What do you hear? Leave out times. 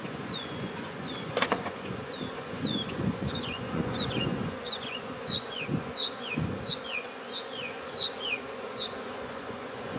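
A mass of swarm honey bees buzzing over an open nuc box as they are worked off a screened frame, a steady, fluttering hum.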